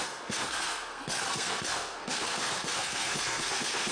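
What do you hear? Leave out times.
Automatic gunfire: dense, rapid shots fired in bursts, with short lulls between them.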